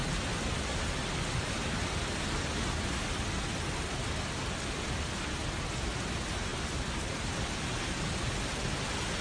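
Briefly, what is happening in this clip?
Muddy flash-flood torrent from a cloudburst, rushing and churning over rocks as one steady, unbroken noise of water.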